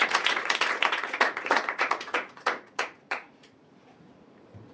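Audience applauding, the clapping thinning to a few scattered claps and stopping about three and a half seconds in.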